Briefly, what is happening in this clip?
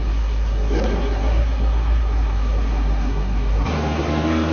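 Ford Transit van's engine revving hard and held at high revs while its wheels spin in deep sand: the van is stuck and trying to drive out.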